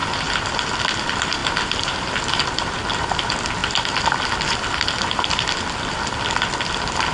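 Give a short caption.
Underwater seabed ambience heard through a GoPro Hero 3's waterproof housing: a dense, continuous crackle of small clicks.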